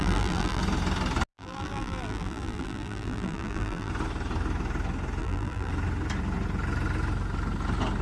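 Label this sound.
tractor engine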